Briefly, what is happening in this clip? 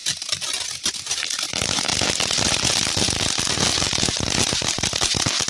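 Winda Koi Pond fountain firework burning with a steady hiss of spraying sparks.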